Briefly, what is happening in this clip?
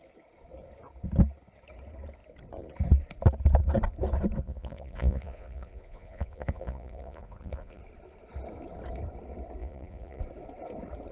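Muffled underwater sound picked up by a camera held below the surface: low water rumble and sloshing, broken by irregular knocks and thumps.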